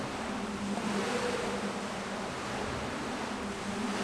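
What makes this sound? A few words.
wave machine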